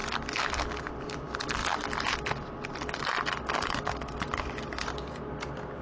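A baseball card pack's wrapper being torn open by hand, crinkling and tearing in a run of irregular crackles that stops about a second before the end.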